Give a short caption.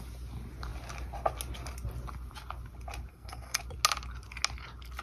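A cat chewing dry kibble from a bowl: faint, irregular crunches and clicks.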